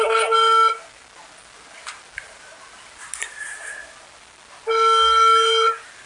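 Mobile phone ringback tone while a call rings unanswered at the other end: a steady buzzing tone about a second long, heard twice, about five seconds apart.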